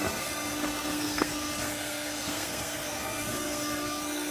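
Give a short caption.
Hydraulic power pack of a vertical used-clothes baler, its electric motor and pump running with a steady hum.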